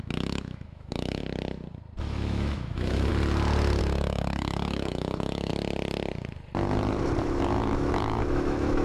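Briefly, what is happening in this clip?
Small single-cylinder four-stroke dirt bike engines running hard and revving up and down as the bikes ride a dirt trail.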